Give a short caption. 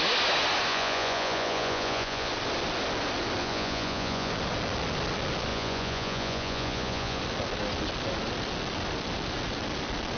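Falcon 9 first stage's nine Merlin 1D rocket engines at liftoff.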